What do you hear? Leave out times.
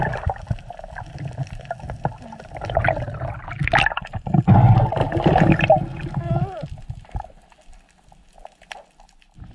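Underwater sound picked up by a diver's camera during a pole-spear dive: muffled clicks and knocks.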